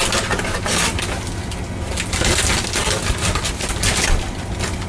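Plastic postal satchel and a snack packet crinkling and rustling on and off as a hand rummages inside the bag and pulls the packet out.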